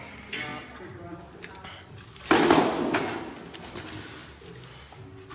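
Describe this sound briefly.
Armoured sword sparring.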